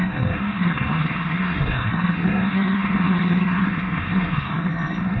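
A 1970s horror-film musique concrète score played backwards: a steady, engine-like low drone with a noisy hiss above it, easing off a little near the end.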